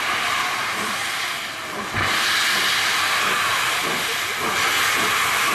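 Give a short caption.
ČSD class 556.0 steam locomotive hissing loudly as steam blows from its cylinder drain cocks while it starts to move.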